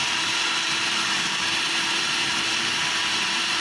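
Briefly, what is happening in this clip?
OZEN vacuum blender's motor running steadily at high speed with a liquid in the sealed jar.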